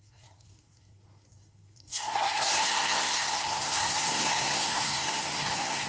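Milk poured into a saucepan of hot butter-and-flour roux, which starts hissing loudly all at once about two seconds in and keeps sizzling and bubbling as the milk goes in: the first addition of milk to a béchamel base.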